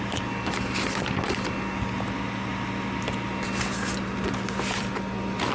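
Paper and a manila envelope rustling and crinkling in several short bursts as they are handled, over a steady low electrical hum.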